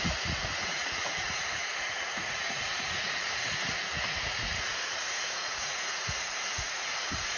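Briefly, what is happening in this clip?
Dyson cordless handheld vacuum cleaner switched on and running steadily with a high whine, sucking dust off a plastic air-conditioner louver panel.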